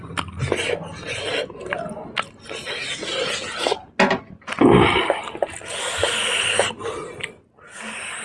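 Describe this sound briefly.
Close-miked eating sounds: chewing, smacking and crunching of cooked silkworms and rice eaten by hand.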